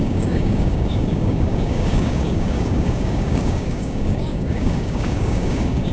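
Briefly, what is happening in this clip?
Wind rushing over a handheld action camera's microphone in paraglider flight: a loud, steady low rumble that swells and eases.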